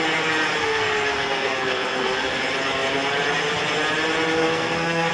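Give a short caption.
An electric motor runs with a steady whine whose pitch slowly wavers up and down, driving the telescoping mast of a US Tower MA40 crank-up tower.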